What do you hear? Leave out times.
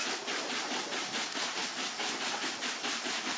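Steam locomotive working a train, heard from a carriage window a few coaches back.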